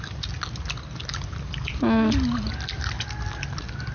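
People chewing soft fried pumpkin slices: small irregular mouth clicks, with a short vocal sound a little over two seconds in.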